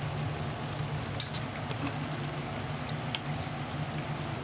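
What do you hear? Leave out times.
Battered vegetable fritters deep-frying in a pot of hot oil, a steady bubbling sizzle, with a few light metal clicks from tongs and a strainer. A steady low hum runs underneath.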